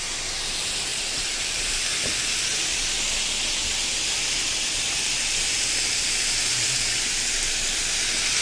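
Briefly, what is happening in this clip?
Pork chops sizzling on a round electric grill plate: a steady frying hiss.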